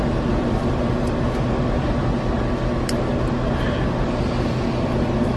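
Steady machine hum, like a fan or heater running in a shop, with one small sharp click about two and a half seconds in.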